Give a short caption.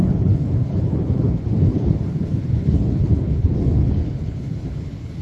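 Rolling thunder.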